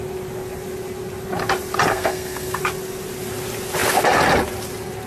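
Case 695 backhoe loader running steadily while its hydraulic mowing bucket cuts reeds and grass, with a few short noisy bursts as the bucket works through the vegetation, the loudest about four seconds in.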